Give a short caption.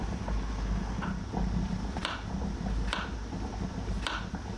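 A small motor running with a steady low hum.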